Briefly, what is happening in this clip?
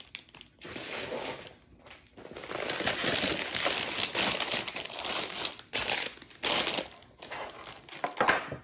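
Cardboard snack boxes and their packaging rustling and crinkling as they are handled and unpacked.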